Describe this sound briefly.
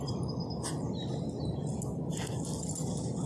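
Several wild songbirds calling at a riverside.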